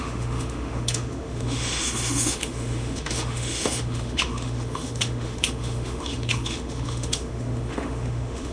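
Chewing and crunching of Goobne Gochu Basasak crispy fried chicken, a run of small sharp crackles as the coating is bitten and chewed.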